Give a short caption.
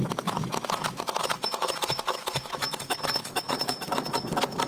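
Hatchet chopping into a log.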